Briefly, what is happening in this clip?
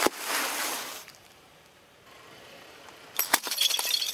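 A car tyre rolling over a bag of puffed corn snacks.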